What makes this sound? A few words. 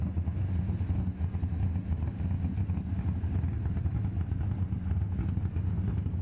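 car engine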